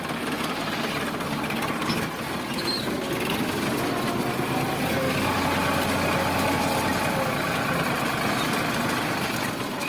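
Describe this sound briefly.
Sonalika DI 745 tractor's three-cylinder diesel engine running while the tractor drives.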